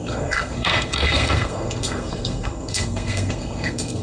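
A small condiment sachet being torn open and handled: a sharp snap about a second in, then a brief run of crinkling rustles. Faint scattered ticks follow.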